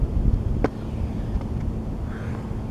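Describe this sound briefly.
Wind rumbling on the microphone, with scattered thuds of hands and shoes landing on a towel over concrete during burpees with push-ups.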